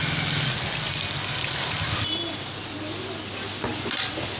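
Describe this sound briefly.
Quail deep-frying in a large kadai of hot oil over a wood-fired rocket stove: a steady sizzling hiss over a low rumble.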